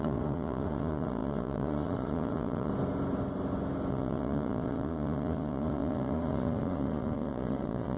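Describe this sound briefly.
Car engine and tyres running steadily, heard from inside the cabin while driving on a snow-covered road: an even low hum without changes in pitch.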